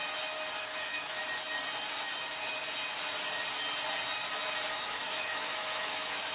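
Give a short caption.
A saw cutting through wood: a steady, even rasping noise without breaks.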